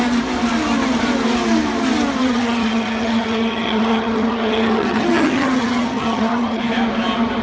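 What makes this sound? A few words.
race car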